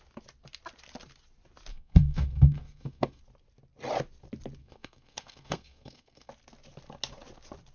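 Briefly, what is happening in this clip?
Clear plastic shrink-wrap being torn and crinkled off sealed trading-card hobby boxes, in a quick run of sharp crackles. Three dull thumps.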